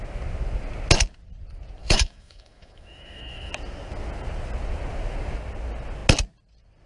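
Three shots from a 12-gauge shotgun. Two come about a second apart, one about a second in and one about two seconds in. The third comes a little over six seconds in.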